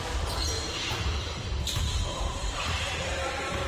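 Basketball game play on a hardwood gym floor: the ball bouncing, a sharp impact about two seconds in and short sneaker squeaks, echoing in a large hall.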